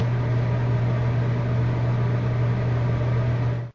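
A steady low machine hum with an even hiss over it. It starts a moment in and cuts off suddenly near the end.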